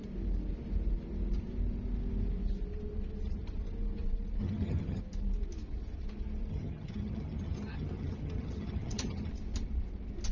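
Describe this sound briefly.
Diesel engine of an automatic intercity coach heard from inside the cabin as the bus moves slowly in traffic: a steady low rumble whose pitch rises and falls gently, with scattered clicks and rattles.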